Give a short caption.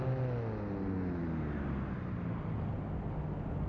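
Polini Thor 250 single-cylinder two-stroke paramotor engine running in flight, over a steady rush of wind.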